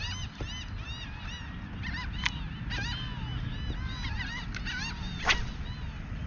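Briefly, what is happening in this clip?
A flock of birds calling continuously, a dense chorus of short honking calls, over a low droning hum that slowly wavers in pitch.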